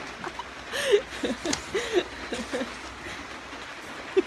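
Stifled laughter in short, separate bursts, breaking into louder laughing near the end.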